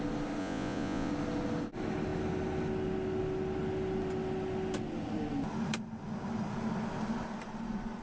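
Case IH combine running with its unloading auger emptying grain into a semi grain trailer, heard from inside the cab: a steady machine drone with a held whine. About five seconds in, the whine slides down in pitch and a sharp click follows.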